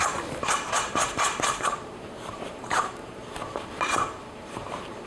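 Plastic bowl scraper scraping and cutting through stiff, dry dough against a stainless steel bowl: a quick run of strokes, several a second, for about two seconds, then a few softer scrapes.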